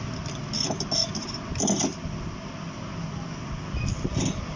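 Light metallic clicks and clinks of small tools and a small metal part being handled: a few about half a second in, a louder cluster about one and a half seconds in, and a few more near the end, over a steady low background hum.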